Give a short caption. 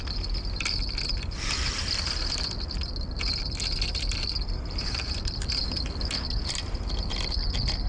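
Spinning reel working against a hooked tailor: a steady high whir from the reel with rapid clicking from the drag and handle as line is gained and given. Low wind rumble on the microphone underneath.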